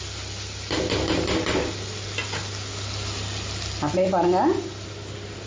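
Chopped onion and tomato frying in oil in a clay pot, sizzling steadily, with a spoon stirring them and scraping against the pot in a quick run about half a second in.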